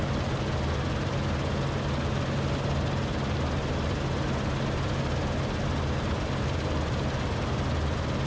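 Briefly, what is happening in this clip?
Claas Lexion 7700 combine harvester running steadily while cutting oats: a constant low hum of engine and threshing machinery, heard from inside the cab.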